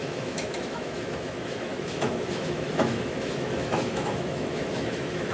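A handful of short, sharp metallic clicks and clinks from a nut driver and screws working against the sheet-metal burner assembly of a gas furnace as it is fastened back in place.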